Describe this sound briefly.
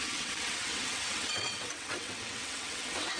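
Chow mein noodles sizzling in a hot seasoned wok as they are stir-fried, with a metal utensil scraping and clinking against the wok.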